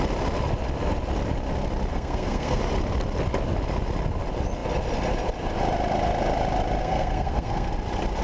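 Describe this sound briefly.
Racing go-kart at full speed on a kart-mounted camera.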